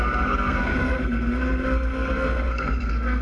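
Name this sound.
UTV engine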